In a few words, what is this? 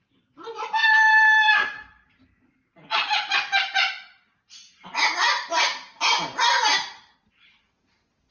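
macaw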